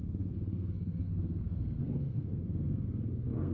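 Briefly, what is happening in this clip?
Kawasaki Z800's inline-four engine running steadily as the motorcycle is ridden, a dense low rumble.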